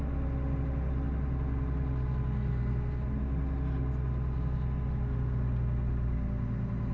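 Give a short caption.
Diesel engine of a wheel loader running steadily, heard from the operator's seat.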